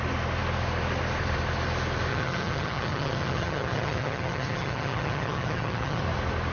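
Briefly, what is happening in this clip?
Motor vehicle engine running at a steady pitch, a constant low hum with a rushing noise over it.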